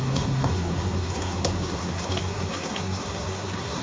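Mutton curry with water added simmering in an open pot: soft sizzling and bubbling with scattered faint pops over a steady low hum.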